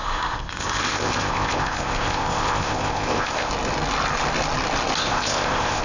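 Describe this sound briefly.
Shimano Alfine 8 (SG-S501) planetary hub gear running under pedalling, a steady quiet mechanical sound from its internal gears on their original factory grease. A sharp click from the handlebar shifter marks each gear change, about six of them; the hub itself makes no sound when shifting.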